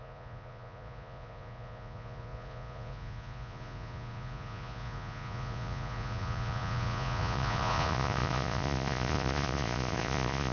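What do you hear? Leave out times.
Approaching CSX diesel freight locomotives, a low engine rumble growing steadily louder as the train nears.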